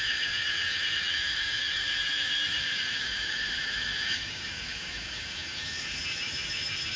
林頭坑, 桃米里 - Cicada sounds
Cicada sounds
Zoom H2n MS+XY
Nantou County, Puli Township, 桃米巷52-12號, 16 May, ~16:00